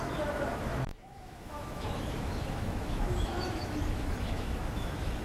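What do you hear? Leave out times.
Outdoor ambience with scattered faint bird chirps.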